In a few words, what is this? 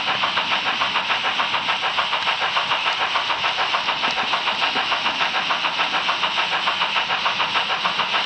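model locomotive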